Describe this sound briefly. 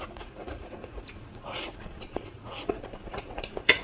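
Close-miked eating sounds: a man chewing mouthfuls of instant noodles and crisp-edged fried eggs, with wet mouth clicks throughout.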